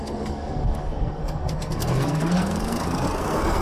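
Wind and road rumble while riding an e-bike, with a few light ticks in the first two seconds. About two seconds in, a short rising whine from the electric motor as the bike speeds up.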